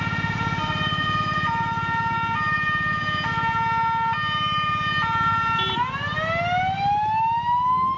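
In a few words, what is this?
siren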